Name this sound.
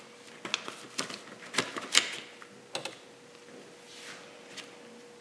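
painting tools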